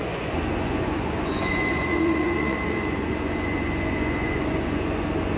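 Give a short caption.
A Docklands Light Railway train running into the platform, its electric motor whine falling in pitch as it slows.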